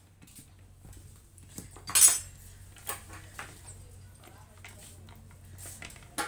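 Metal clinks and taps from gearbox gears and shafts being handled in an open Hero motorcycle crankcase: one loud clink about one and a half seconds in, then a few smaller sharp ones.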